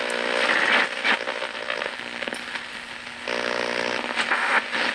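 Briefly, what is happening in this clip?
CHU Canada time-signal broadcast heard through a Hallicrafters S-38D shortwave receiver's speaker.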